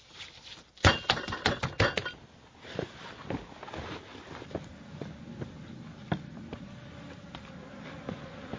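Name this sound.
honeybees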